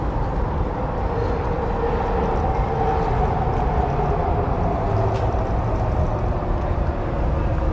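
Steady city street traffic noise with a low rumble, and a vehicle's engine hum that swells and fades about one and a half to four and a half seconds in.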